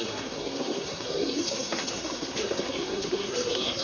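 Racing pigeons cooing in numbers in a pigeon transport truck, a steady, wavering murmur of overlapping coos, with short high bird chirps over it.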